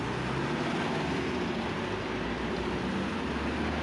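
Steady road-traffic noise of cars on a city street, with a low engine hum underneath.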